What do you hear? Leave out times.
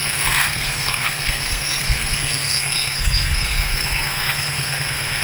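Insects trilling steadily: a fast pulsing high trill and a higher, thinner steady buzz.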